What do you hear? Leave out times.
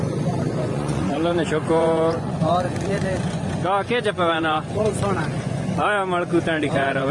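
Steady low drone of tractor engines and a tractor-driven wheat thresher running, under a man's voice talking in several loud stretches.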